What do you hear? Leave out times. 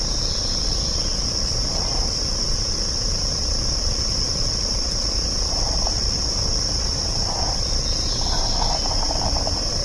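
A steady, high-pitched chorus of insects drones on unbroken in the woods.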